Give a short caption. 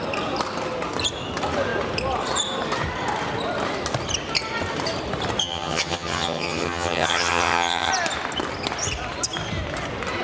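Badminton play in a large sports hall: rackets strike shuttlecocks again and again with sharp clicks, from this court and neighbouring ones, mixed with players' voices and hall chatter that echo in the room.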